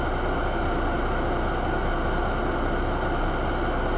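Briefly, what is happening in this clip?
2016 Cummins ISX15 inline-six diesel engine running at a steady speed, with an even, unchanging engine note and no revving.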